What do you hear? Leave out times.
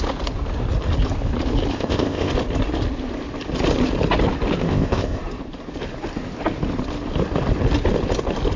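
Specialized Stumpjumper mountain bike ridden along a dirt trail on freshly fitted tubeless tyres: continuous tyre rolling noise with a constant rattle of clicks and knocks from the bike over rough ground.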